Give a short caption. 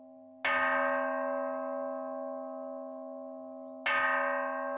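Large bronze temple bowl bell struck as the calling bell that opens a Jodo Shinshu service.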